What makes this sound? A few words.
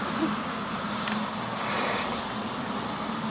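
steam locomotive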